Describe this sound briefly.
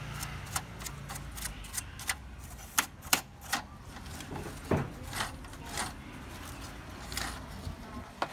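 Paintbrush scrubbing the dust out of the inside of an HP Color LaserJet Pro M177fw printer, its bristles and handle flicking and knocking against the plastic paper guide and roller housing in irregular sharp clicks and taps.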